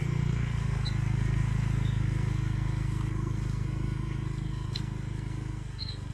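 Small motorcycle engine running steadily at low speed on a dirt track, a low hum that eases off a little in the second half.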